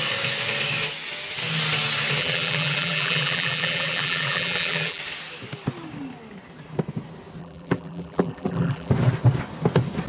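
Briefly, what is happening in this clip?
Angle grinder with an abrasive disc grinding the edge of a steel corner bracket.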